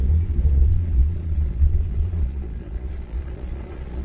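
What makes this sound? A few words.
storm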